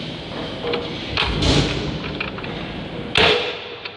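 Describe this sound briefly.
Switches and contactors in a milling machine's electrical control cabinet clicking as it is powered up.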